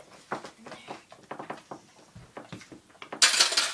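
A metal utensil stirring and scraping through a thick food mixture in a glass baking dish, with repeated light clinks against the glass. Near the end comes a short, louder rushing noise.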